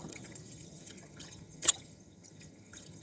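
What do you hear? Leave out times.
Water trickling and dripping off a wooden paddle and sloshing around a small boat as it is paddled.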